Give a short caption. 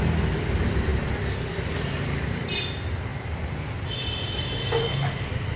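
Road traffic noise.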